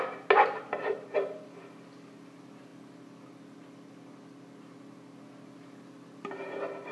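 A metal spoon scraping and knocking against a pan while scooping out thick chocolate brigadeiro topping: a quick run of several strokes, then another stroke near the end.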